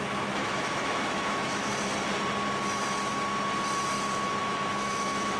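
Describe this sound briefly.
Steady drone of a ship's engine-room machinery running, a constant high whine over a low hum.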